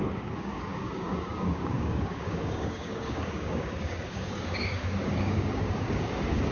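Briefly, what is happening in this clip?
City street traffic: motor vehicles running and passing on the road.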